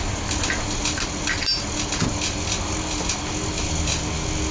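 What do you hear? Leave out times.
Small scattered clicks and taps from a tobacco pipe being handled and relit.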